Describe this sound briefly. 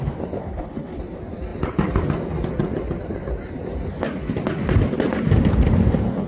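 Aerial firework shells bursting overhead: deeper booms rumble throughout.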